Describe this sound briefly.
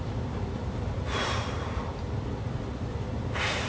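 A man's breathing under strain while holding a bodyweight bridge hold.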